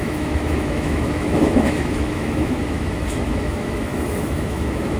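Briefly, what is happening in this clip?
JR Central 313 series electric train running along the Tokaido Line: a steady rumble of wheels on rail.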